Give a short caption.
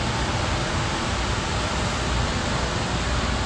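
Steady rushing air noise with a low rumble underneath, unchanging throughout, as from a fan running.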